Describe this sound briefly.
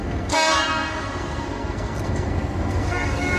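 Horn of a former Southern Railway GE B23-7 diesel locomotive sounding a series of long and short blasts over the low rumble of the approaching train.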